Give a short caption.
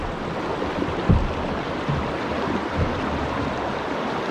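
Shallow river riffle rushing over rocks: a steady rush of water, with a few dull knocks.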